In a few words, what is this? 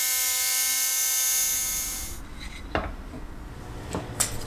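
circular saw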